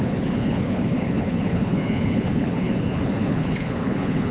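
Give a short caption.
Fruit-and-vegetable bubble washing machine running: a steady rumble of its air blower and water churning with air bubbles.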